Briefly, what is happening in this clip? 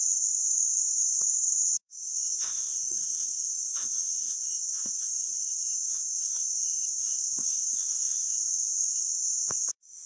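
Steady high-pitched insect chorus.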